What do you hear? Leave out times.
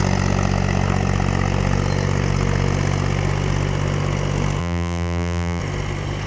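Farm tractor's diesel engine pulling a trailer loaded with soil, running steady and loud under load.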